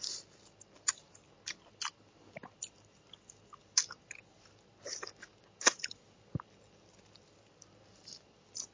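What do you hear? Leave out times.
Close-miked eating of raw marinated shrimp: wet chewing and smacking with sharp, irregular crunches and clicks as the firm, crisp raw shrimp meat is bitten.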